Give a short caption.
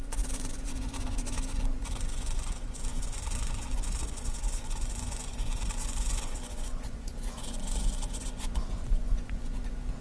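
Graphite pencil scratching across drawing paper in shading strokes, in runs broken by brief pauses.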